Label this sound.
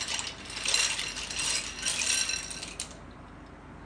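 dry pasta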